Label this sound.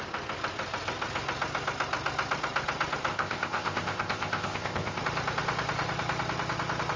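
tractor engine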